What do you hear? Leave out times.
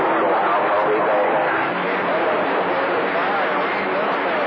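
CB radio receiver on channel 28 giving steady static hiss, with faint, garbled voices of distant skip stations coming through the noise.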